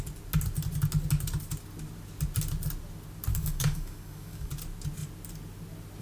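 Typing on a computer keyboard: key clicks in a few short, irregular bursts as a command is typed in and entered.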